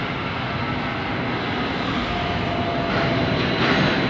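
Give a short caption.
Centrifugal oil dryer (de-oiling machine) running with a steady mechanical whir as its stainless-steel drum tilts forward.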